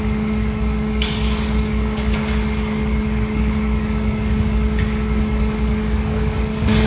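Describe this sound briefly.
Steady mechanical hum of an idling tow truck engine: one constant droning tone over a low pulsing rumble, with a few brief clicks and rustles.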